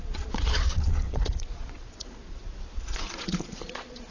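A metal spoon scooping and squishing through rice and potato-mince stew in an enamel bowl, with a few soft clicks of spoon against the bowl, mostly in the first second and a half and again about three seconds in.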